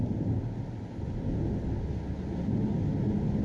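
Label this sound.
thunder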